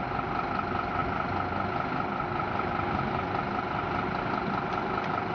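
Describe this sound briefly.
Scania fire engine's diesel engine idling with a steady buzzing hum.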